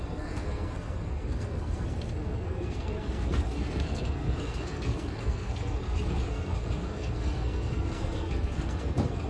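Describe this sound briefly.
Route bus running, heard from inside the cabin: a steady low engine and road rumble.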